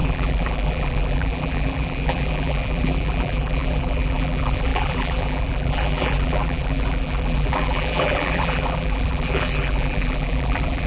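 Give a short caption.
Kobelco SK140 excavator's diesel engine running steadily under load with a steady high whine, as its hydraulic grab bites into a rubble pile.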